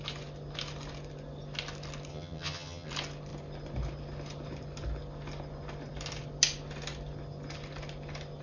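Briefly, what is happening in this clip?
Small plastic packet rustling and sugar-pearl sprinkles being shaken out and pressed on by hand, heard as scattered soft clicks and crinkles over a steady low hum.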